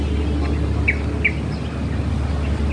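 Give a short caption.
Small birds chirping.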